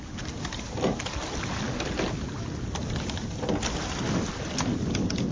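Wind buffeting the microphone over the rush of water along a moving rowing shell, with a few faint clicks from the oars.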